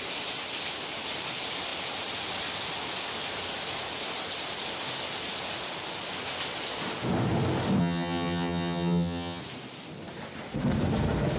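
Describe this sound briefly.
Heavy rain pouring steadily during an electrical storm.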